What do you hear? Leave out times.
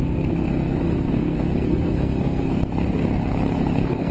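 Yamaha V Star 650 Custom's V-twin engine running steadily at highway cruising speed.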